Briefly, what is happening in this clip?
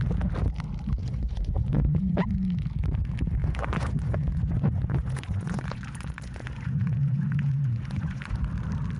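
Underwater sound picked up by a camera held below the sea surface: a dense low rumble of water moving around the housing, with frequent crackling clicks and pops throughout.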